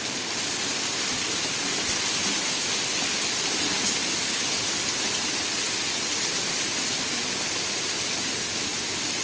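Steady rain falling, an even hiss, with a single faint tick about three and a half seconds in.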